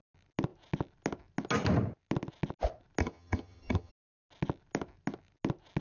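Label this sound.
knocking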